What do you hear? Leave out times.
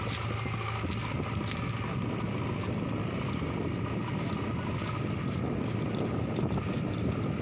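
Diesel engines of farm tractors and a JCB backhoe loader running steadily under heavy load as they pull and push a stuck, heavily loaded sugarcane trolley. Wind is buffeting the microphone.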